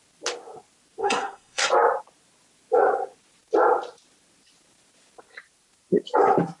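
A dog barking: a run of short barks about a second apart, a pause of a couple of seconds, then a few more close together near the end.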